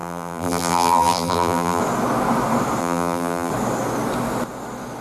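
Beer poured from a can into a glass, splashing and foaming for about four seconds before stopping. A short crackling burst follows near the end.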